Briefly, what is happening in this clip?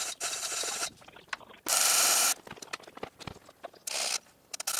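Building work noise in short blocks that cut in and out abruptly.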